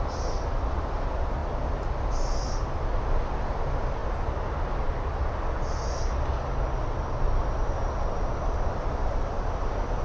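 Steady outdoor background noise with no clear source, with three short high chirps spread over the first six seconds and a faint thin high whistle that holds for a few seconds after the last chirp.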